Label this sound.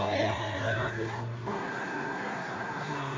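man yelling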